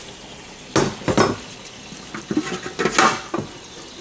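A cooking pan and its lid knocking and clattering as they are handled and set down: several separate clanks, the first about a second in, the loudest a little after three seconds in.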